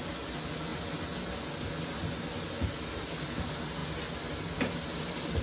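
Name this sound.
bath tap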